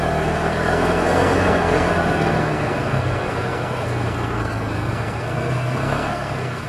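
Off-road buggy engine running steadily as it drives along a dirt track, its pitch shifting a little about two and a half seconds in.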